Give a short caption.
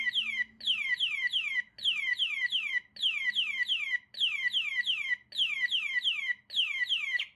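Gorilla motorcycle alarm siren on a Yamaha R1 going off in full alarm, set off by a hard tap on the seat.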